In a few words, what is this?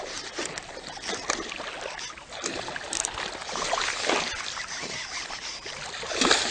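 fish splashing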